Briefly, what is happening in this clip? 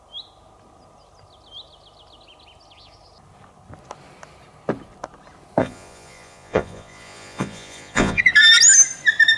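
Small birds chirping, with short repeated high trills, over a faint steady hum.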